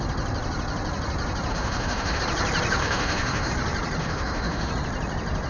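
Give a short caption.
Flapping-wing model ornithopter's small brushless motor and gear drive whining, high-pitched and fast-pulsing, over a low rumble.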